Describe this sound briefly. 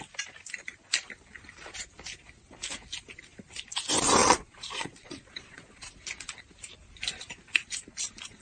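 Close-up eating sounds: chewing with scattered small clicks.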